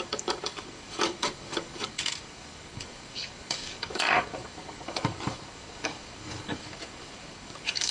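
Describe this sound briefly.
Plastic casing of a mini dehumidifier being handled and prised apart: scattered clicks, taps and creaks of hard plastic.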